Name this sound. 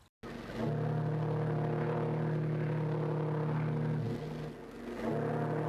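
ship whistle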